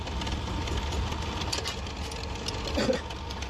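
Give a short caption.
Bench drill press running with a steady low motor hum while its bit drills into the metal arm of a pair of pliers.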